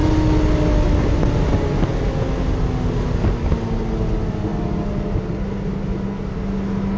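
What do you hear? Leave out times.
Porsche Cayman race car's flat-six engine at full throttle, heard from inside the cockpit.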